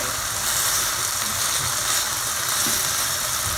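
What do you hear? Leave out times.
Tied, stuffed chicken breast rolls searing in hot oil in a stainless steel pan: a steady sizzle, the pan hot enough to brown a crust on the meat.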